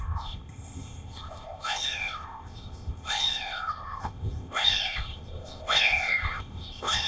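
A kitten meowing repeatedly: about six high-pitched meows a little over a second apart, each rising then falling in pitch.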